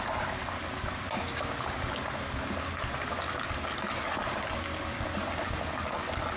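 Wooden spatula stirring a thick stew of beef, potato and carrot chunks in a pot, with irregular scrapes and clicks against the pot.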